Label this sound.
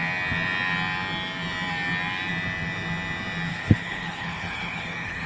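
hair trimmer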